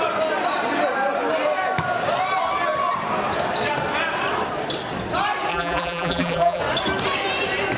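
Volleyball rally in a gymnasium: shouting and chatter from players and spectators throughout, with a few sharp thumps of the ball being struck in the second half.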